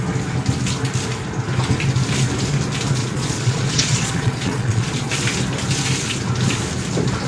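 Water from a garden hose pouring and splashing onto a washed animal's wet coat and the concrete floor, a steady rush broken by uneven splashes.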